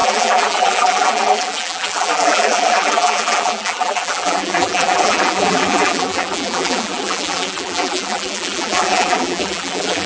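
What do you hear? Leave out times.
Heavy thunderstorm rain pouring onto trees, foliage and a roof: a dense, steady hiss of drops that swells and eases in intensity.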